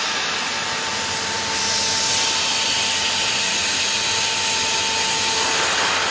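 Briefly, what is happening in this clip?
Hydraulic power unit of a vertical textile baling press running steadily while the press plate is raised.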